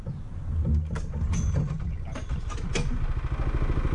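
Small gasoline engine of a line-striping machine running steadily, with scattered sharp clicks over it.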